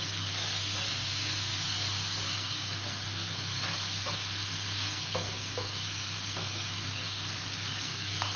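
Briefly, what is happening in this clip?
Mixed seafood sizzling steadily as it is stir-fried in a stainless steel electric pan, with a wooden spatula now and then clicking and scraping against the pan.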